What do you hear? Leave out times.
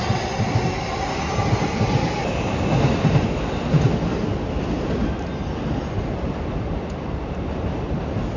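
JR electric commuter trains (Keihin-Tohoku and Yamanote Line) running past on the tracks with a steady rumble.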